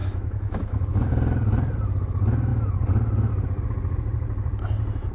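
Honda Transalp 650's V-twin engine running at low speed, a steady low rumble that picks up a little about a second in.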